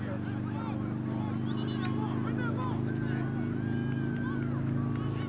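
A steady low motor hum with a fast flutter, under faint shouting voices in the distance.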